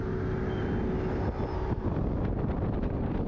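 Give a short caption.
Bass boat's outboard motor running at high speed, a steady engine drone under heavy wind buffeting on the microphone and water rushing past the hull.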